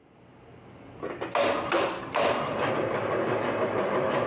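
Three-roll plate rolling machine curling 1/16-inch sheet steel into a barrel: the sound fades in, three loud metallic bangs come about one and a half seconds in, and then the rolls run on with a steady clattering rumble.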